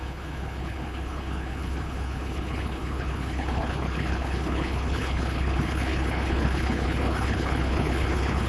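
Tractor diesel engine idling steadily, its low hum growing slowly louder.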